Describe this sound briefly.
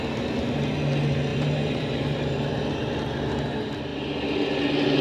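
Class 52 Western diesel-hydraulic locomotive sound from a Howes DCC sound decoder through an EM2 speaker in a Dapol model: the engine running under power, its note rising and falling.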